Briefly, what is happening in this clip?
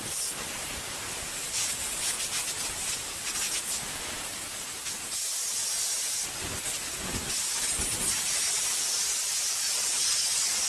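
Compressed-air dust-blower guns on coiled hoses hissing as they blow dust off hiking shoes and clothes, the hiss rising and falling in strength.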